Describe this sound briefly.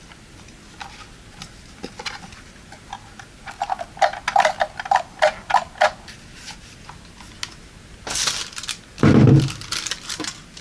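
A glass-bodied electric kettle being handled: scattered sharp clicks and taps from its plastic flip lid and the hands on the kettle.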